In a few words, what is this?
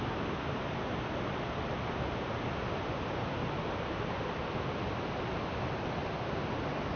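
river rapids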